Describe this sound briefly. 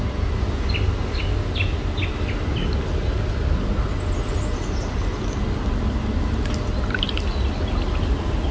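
Birds chirping in short, scattered calls and a few high trills over a steady low rumble.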